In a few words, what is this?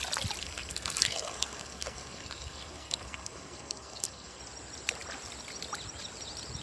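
water splashing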